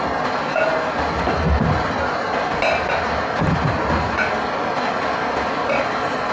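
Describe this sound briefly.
Copper magnet wire being hand-wound into the slots of an electric motor stator: irregular light metallic clicks and clinks, some with a short ring, as the wire and hands knock against the aluminium housing, over a steady background noise.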